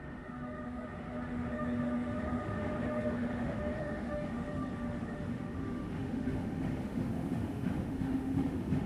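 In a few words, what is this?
freight train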